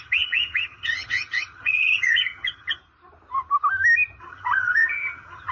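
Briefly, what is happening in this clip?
White-rumped shama singing loudly.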